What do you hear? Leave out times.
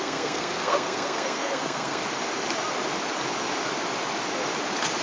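Steady rushing of a fast-flowing river.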